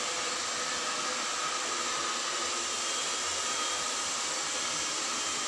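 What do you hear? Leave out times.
Handheld hair dryer running steadily, blowing air through long hair: an even rush of air with a steady high whine.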